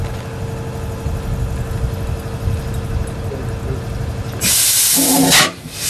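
1910 Cooper Bessemer 35 HP single-cylinder two-stroke engine being started: after a low steady hum, loud hissing chuffs break in about four seconds in, two of them about a second apart, as the big flywheel starts to turn over.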